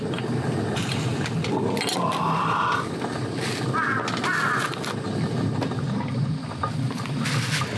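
A crow caws, once about two seconds in and again about three and a half seconds in, over a steady low crackle from a small pot of broth simmering on a camp stove.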